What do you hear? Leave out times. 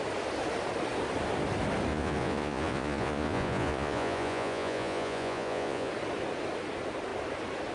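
Ocean surf.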